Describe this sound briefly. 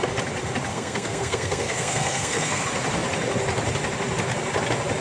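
7¼-inch gauge miniature steam locomotive and its train running along the track, heard from the carriage right behind: a steady running noise of engine and wheels on rail. It is louder inside a tunnel.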